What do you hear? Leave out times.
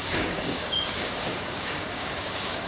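Handheld eraser wiping a whiteboard: repeated back-and-forth rubbing strokes across the board's surface.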